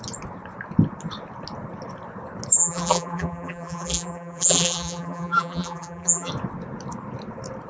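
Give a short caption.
Mourning dove and house sparrows pecking at birdseed on the ground close to the microphone: a scatter of small clicks and ticks.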